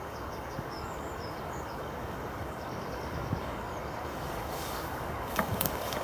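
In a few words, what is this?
wind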